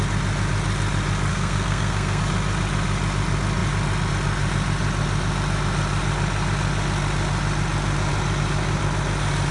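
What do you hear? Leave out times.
SAME Frutteto 60 tractor's diesel engine running steadily under load, driving a rear-mounted rotary tiller through dry soil.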